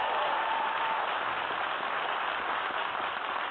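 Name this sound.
applause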